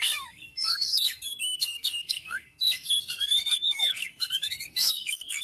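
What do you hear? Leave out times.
Oriental magpie-robin singing loud and nearly without a break: a fast, varied run of whistles, chatters and harsh notes, running through its whole repertoire of learned phrases, with a couple of short pauses.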